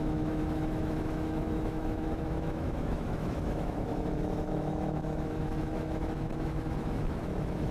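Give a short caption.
Kawasaki Z800's inline-four engine running at highway speed, heard from on the bike with wind rushing over the microphone.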